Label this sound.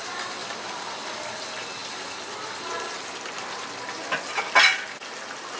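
food sizzling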